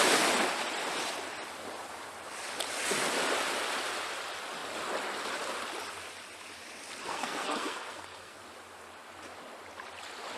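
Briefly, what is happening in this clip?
Small Baltic Sea waves washing onto a sandy shore.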